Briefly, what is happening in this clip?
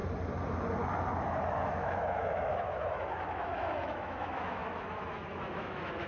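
Jet engines of a six-ship formation of twin-engine Sukhoi Flanker-type fighters flying past, a loud steady roar.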